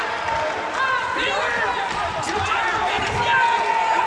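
Voices calling and shouting from ringside during a boxing bout, with a few short knocks and thuds from the ring.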